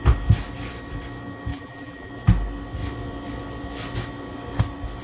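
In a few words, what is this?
kitchen handling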